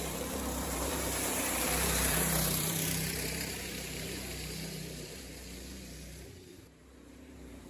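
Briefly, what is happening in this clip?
Small go-kart engine revving hard through a torque converter as the kart spins donuts on loose gravel, its tyres crunching and throwing stones; the revs rise and fall with the throttle.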